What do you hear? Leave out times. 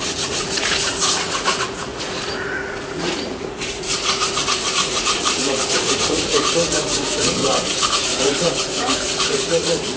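A hand tool scraping or brushing along a metal engine cylinder head in rapid back-and-forth strokes.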